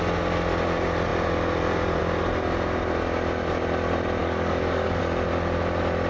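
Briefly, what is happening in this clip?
ATV engine running while being ridden.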